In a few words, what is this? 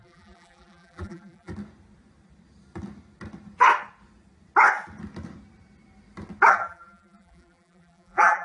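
dog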